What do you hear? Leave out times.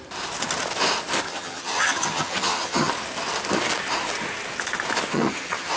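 Steel nuts being threaded by hand onto exhaust manifold studs, with irregular small metallic clicks and a few soft knocks as the gloved hands handle the nuts and manifold.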